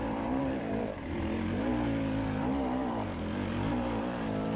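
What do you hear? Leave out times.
Enduro dirt bike engine heard from on the bike while it is ridden over a rough forest track, its revs rising and falling constantly with the throttle.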